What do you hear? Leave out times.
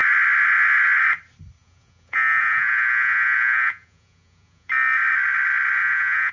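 Emergency Alert System test tones. Four buzzy SAME header data bursts come first.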